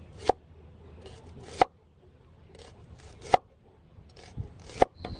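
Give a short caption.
A cleaver slicing red shallots on a wooden cutting board, one stroke at a time.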